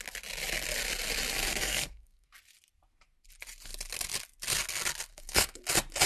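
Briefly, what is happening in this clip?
Hook-and-loop (Velcro) strips and discs being peeled off a board one after another.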